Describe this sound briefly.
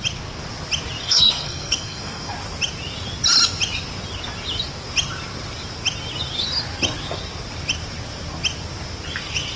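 Australian king parrots chirping while feeding: a steady scatter of short, high chirps.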